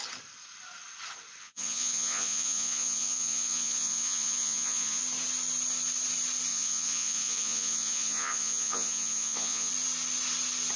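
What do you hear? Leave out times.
A steel spoon scraping and stirring grated coconut in a metal pan, in soft scrapes and clicks.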